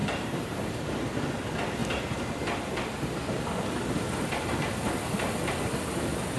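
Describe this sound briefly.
Tobu Urban Park Line electric commuter train running on the ground-level tracks, a steady rumble with wheels clacking over the rail joints.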